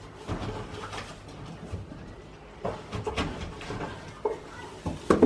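Scattered knocks and thumps at irregular intervals, with a louder cluster near the end.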